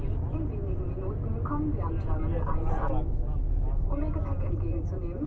Airport shuttle bus, Frankfurt am Main, Germany - (394) Shuttle bus and announcements
Binaural recording inside a shuttle bus on the Frankfurt airport runway.
Recorded with Soundman OKM + Sony PCM D-100
Hessen, Deutschland, 12 November 2018